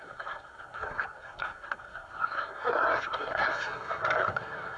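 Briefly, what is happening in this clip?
Water rushing and splashing along the hull of a small sailing dinghy under way.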